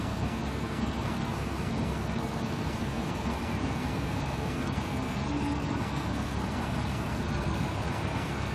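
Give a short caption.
Steady interior noise of a diesel multiple unit running at speed: the engine's low drone and the wheels rolling on the rails, at an even level throughout.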